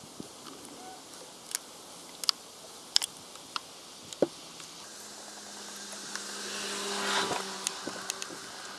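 Water-pump pliers clicking against metal hose clamps on the intercooler hoses: several short, sharp metallic clicks in the first half. From about halfway a steady buzzing hum swells and fades again.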